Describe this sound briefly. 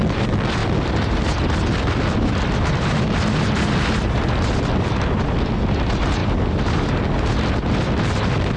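Steady, loud wind rush buffeting the microphone of a motorcycle rider at speed, with the 2019 Suzuki GSX-R750's inline-four engine running underneath.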